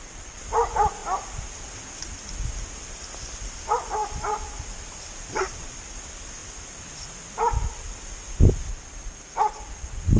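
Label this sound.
dog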